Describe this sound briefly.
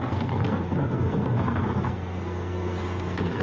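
Battle Motors LET2 / McNeilus XC-RL rear-loader garbage truck running, with knocks and clanks as carts are tipped into the hopper.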